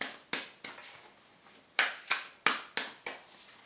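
A tarot deck being shuffled by hand, the cards slapping together in short strokes: a pair, then a pause of about a second, then a run of five at about three a second.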